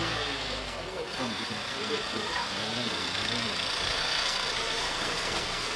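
People talking for the first few seconds over a steady engine running, as at a vehicle idling on the street.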